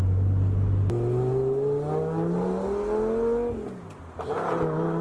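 Lamborghini Gallardo V10 heard from inside the cabin under hard acceleration. A deep steady drone gives way about a second in to an engine note rising steadily in pitch for nearly three seconds. It dips briefly at a gear change about four seconds in, then pulls again at a lower pitch.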